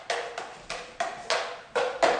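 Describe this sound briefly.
Five plastic juggling clubs in a cascade.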